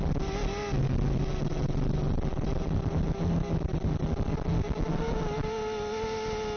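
Multicopter's electric motors and propellers whining, heard through the onboard camera's microphone with heavy wind buffeting over it. The whine rises briefly about half a second in and holds a steady pitch from about five and a half seconds in to near the end.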